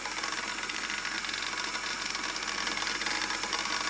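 Old electric hand sander running, shaking a stainless steel pan and its metal lid so they rattle with a fast, even buzz.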